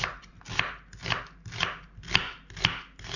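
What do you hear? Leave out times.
Kitchen knife slicing a white onion on a wooden cutting board. A few scattered knocks come first.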